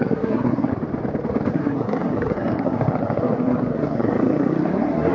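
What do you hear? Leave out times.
Dirt bike engine revving up and down on a rough trail.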